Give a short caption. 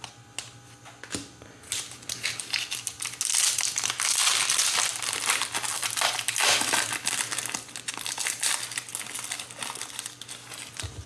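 A foil Panini Mosaic basketball card pack being torn open and crinkled by hand.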